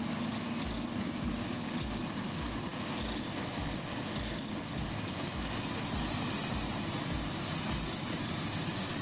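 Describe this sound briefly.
Massey Ferguson 8740S tractor, a six-cylinder diesel, running steadily under load while pulling a Massey Ferguson 2270XD large square baler that is baling straw.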